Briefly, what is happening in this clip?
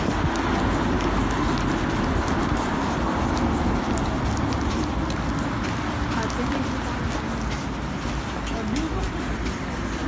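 Street ambience heard while walking: steady road-traffic noise.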